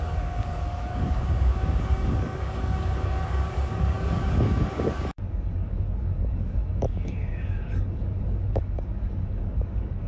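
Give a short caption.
A rotary snow blower running in a blizzard.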